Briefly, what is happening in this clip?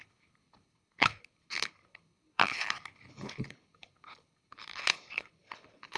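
Fingers picking and tearing at a Nestlé Smarties candy box to get it open, giving irregular bursts of crinkling, crunching and tearing packaging with short pauses between.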